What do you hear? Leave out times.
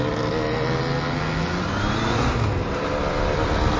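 Yamaha MT-09's three-cylinder engine heard on board while riding in traffic.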